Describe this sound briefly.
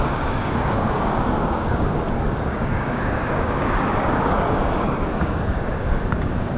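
Street traffic: motor vehicles passing one after another over a steady rumble.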